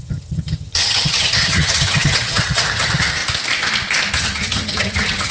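Audience applauding, starting suddenly about half a second in and slowly dying down.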